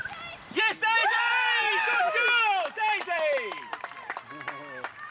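Several spectators shouting and cheering at once, starting about half a second in: overlapping calls that rise and fall in pitch for about three seconds, then trail off, with a few sharp knocks among them.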